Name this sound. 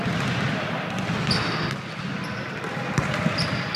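basketball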